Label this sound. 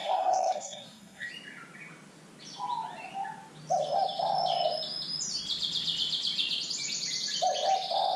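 dove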